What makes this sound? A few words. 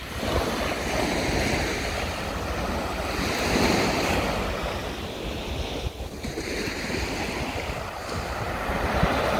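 ocean waves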